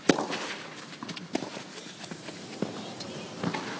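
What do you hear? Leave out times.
Tennis rally on a clay court.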